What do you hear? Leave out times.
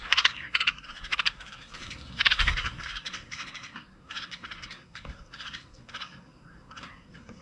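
Common myna calling.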